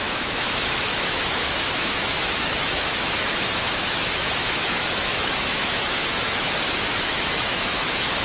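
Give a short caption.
Loud, steady static hiss from the webcam recording, unchanging throughout, with no singing or speech heard through it.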